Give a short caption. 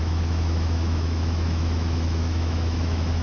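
Steady wind rush over an action camera mounted outside under the wing of a Cessna 172 Skyhawk in flight, over the constant low drone of its piston engine and propeller.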